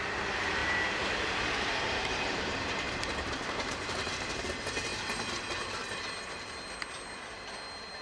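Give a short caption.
Double-stack intermodal freight cars rolling slowly past, their steel wheels clicking over the rail joints with a thin steady squeal. The sound grows louder as a car passes close.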